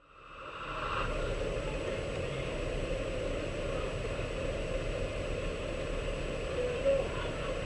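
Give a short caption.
Steady muffled rustle and rumble on a body-worn police camera microphone.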